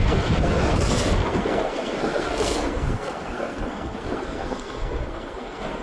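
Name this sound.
wind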